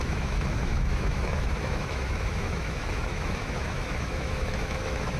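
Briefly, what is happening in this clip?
Heavy rain pouring steadily, a constant hiss with a low rumble underneath.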